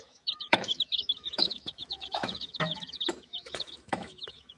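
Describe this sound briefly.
Young chicks peeping continuously in rapid high-pitched chirps, with a mother hen clucking softly now and then and frequent short sharp ticks.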